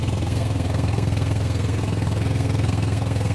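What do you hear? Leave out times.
Engine of a motorized outrigger boat (bangka) running steadily under way, a constant low drone, with the hiss of water rushing and spraying along the hull and outrigger floats.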